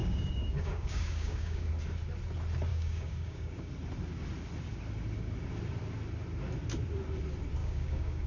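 Motorboat's inboard engine running steadily at low revs, a loud, even low rumble. A short hiss about a second in and a single sharp click near the end.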